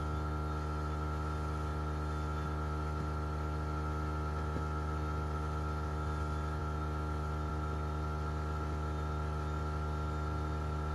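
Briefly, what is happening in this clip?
Electric drill turning a paddle mixer through aircrete slurry, together with the air compressor and pump driving the foam generator: a steady machine drone with a high whine, unchanging throughout.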